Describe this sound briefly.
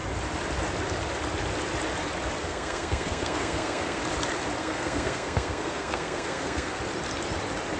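River water rushing steadily past the bank, with irregular low wind buffeting on the microphone.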